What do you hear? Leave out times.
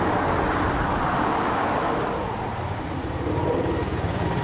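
Mil Mi-26T2V heavy-lift helicopter's twin turboshaft engines and eight-blade rotor running.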